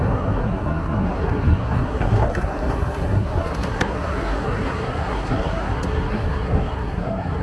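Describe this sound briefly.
Steady rumble of city road traffic heard from a moving bicycle on a busy street.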